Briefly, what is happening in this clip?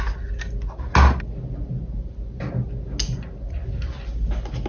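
Glass spice jars and plastic bags being handled on a wooden table: a run of light clicks and taps, a short burst of plastic rustling, and a few dull thunks as a glass jar is set down on the wood.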